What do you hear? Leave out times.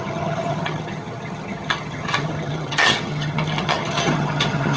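Compact tractor engine running steadily while its front loader handles a plow.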